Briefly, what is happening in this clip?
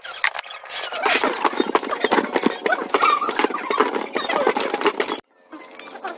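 Hands mixing and kneading flour dough in a metal pan.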